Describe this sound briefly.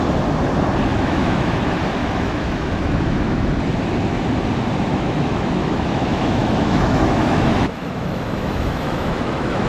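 Surf washing on the shore with wind rushing over the microphone, a steady low noisy rush that shifts abruptly in level a few times.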